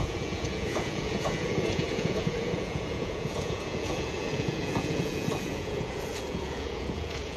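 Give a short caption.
Indian Railways passenger coaches rolling past on the rails, their wheels clicking over the rail joints with some high wheel squeal. The sound slowly fades as the last coach draws away.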